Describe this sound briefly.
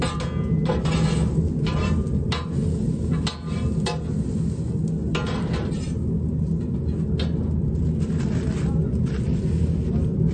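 A long knife and a steel toast press scraping and clinking on a flat steel griddle while iron toast is cut on it, in many short strokes over a steady low hum.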